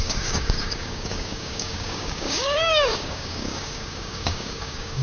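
A young cat meows once about halfway through, a single call that rises and then falls in pitch and lasts well under a second. A short light click comes near the end.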